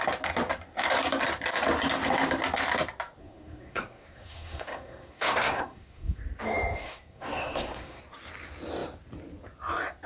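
Silicone pastry brush working oil over the inside of a thin aluminium foil tray: rapid crinkling and clicking of the foil for about three seconds, then only occasional soft taps and scrapes, with batter being scooped from a steel bowl near the end.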